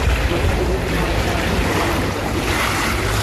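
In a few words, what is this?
waves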